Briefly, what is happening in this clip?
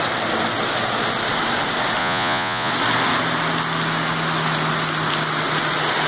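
Heavy downpour falling steadily on a flooded street and lawn.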